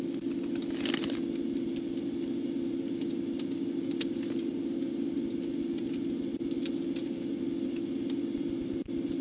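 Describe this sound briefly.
Steady hum inside a stationary patrol car with its engine running, heard through the in-car microphone.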